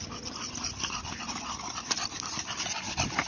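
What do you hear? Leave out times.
English bulldog panting.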